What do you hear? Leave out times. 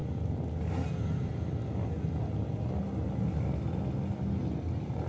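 A line of small race motorcycles, a Honda CBR125 single among them, idling together with a steady low drone.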